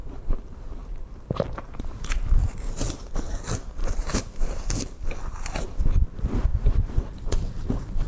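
Crisp, crunchy bites into a dry, brittle stick snack, heard close up on a lapel microphone: a run of sharp cracks and crunches as pieces snap off and are chewed.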